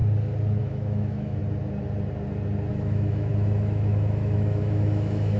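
Small engine running steadily at a constant speed: a low, even hum that doesn't rise or fall.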